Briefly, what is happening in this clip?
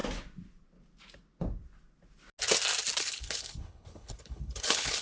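Belongings being thrown and dumped around a small room.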